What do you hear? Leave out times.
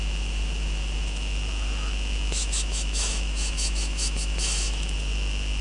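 Steady electrical hum with a thin high whine, the noise floor of the recording setup.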